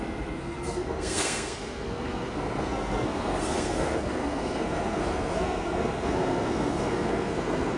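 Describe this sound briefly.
An R68-series New York City subway train running along the platform as its cars pass close by, with steady wheel and track rumble.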